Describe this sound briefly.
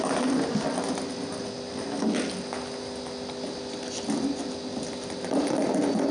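Cat scrabbling inside a cardboard box and batting at a ping pong ball: irregular knocks and scratching on the cardboard.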